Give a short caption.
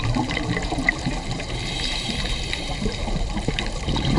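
Scuba diver breathing through a regulator underwater: a hissing inhale.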